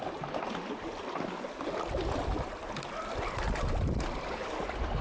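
Waves washing against shoreline rocks with wind on the microphone, and scattered clicks as a spinning reel is cranked against a hooked fish.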